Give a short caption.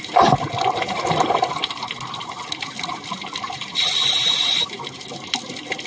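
A scuba diver breathing through a regulator underwater.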